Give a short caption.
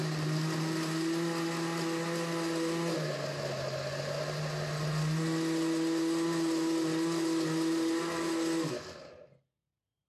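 Countertop blender with a glass jar running continuously, grinding pecans in a little milk.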